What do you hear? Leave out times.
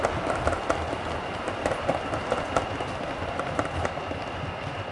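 7mm-scale (O gauge) model train running over the layout's track: a steady running rumble with frequent small clicks of wheels over rail joints and pointwork.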